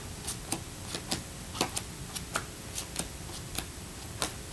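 Playing cards dealt one at a time from a deck onto a felt table, a string of short, sharp clicks at an uneven pace of about three a second, over a steady hiss.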